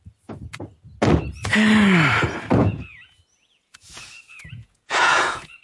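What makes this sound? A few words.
car door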